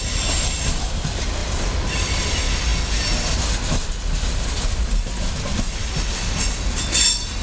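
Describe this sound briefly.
Freight train cars rolling past: a steady rumble and clatter of steel wheels over the rails, with faint brief high squeals now and then.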